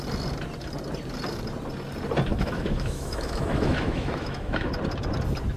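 A sailboat's sheet winch clicking as the jib sheet is hauled in just after coming about, with a steady low rush of wind and water underneath.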